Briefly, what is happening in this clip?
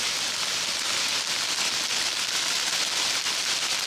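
Hail and heavy rain pelting an asphalt-shingle roof: a steady hiss dotted with many sharp ticks of hailstones striking, building slightly louder.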